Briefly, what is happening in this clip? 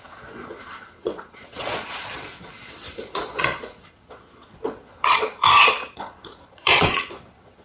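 A fork and knife clinking and scraping against a plate a few times.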